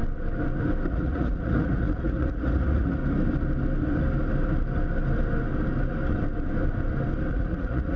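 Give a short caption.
Cub Cadet LTX1050 KW lawn tractor's engine running steadily while plowing snow.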